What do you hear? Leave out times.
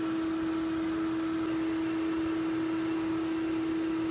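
Steady machine hum from a powered-up Takano B201 slitter rewinder standing idle. It holds one constant mid-pitched tone with fainter overtones, unchanging throughout.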